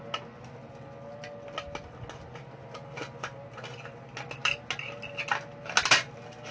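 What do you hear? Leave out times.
Scissors snipping through a thin aluminium soda can, with sharp clicks and crinkles of the can's metal as it is cut and handled.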